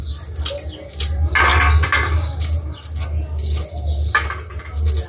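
Kernels being thumbed off a cooked corn cob with irregular scraping and crunching, loose kernels ticking as they drop onto a steel plate. A steady low hum runs underneath.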